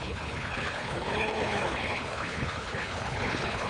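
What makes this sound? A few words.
jet airliner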